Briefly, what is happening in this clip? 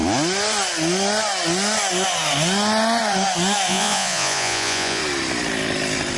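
Stihl MS 361 two-stroke chainsaw cutting wood at high revs, its pitch wavering and dipping as the chain loads up in the cut.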